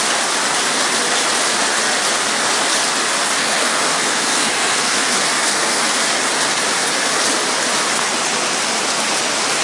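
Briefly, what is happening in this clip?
Heavy rain pouring steadily: a dense, even hiss that holds at the same level throughout.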